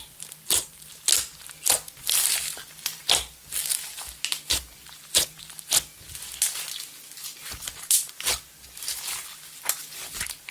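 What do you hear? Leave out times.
Glitter slime, clear slime mixed with makeup and glitter, being kneaded, stretched and poked by hand: a stream of sharp, irregular clicks, pops and crackles.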